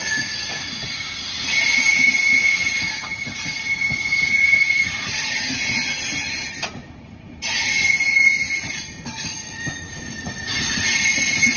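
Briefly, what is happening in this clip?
Indian Railways passenger coaches rolling slowly past, their wheels squealing in high steady tones that come and go over the rumble of the running gear.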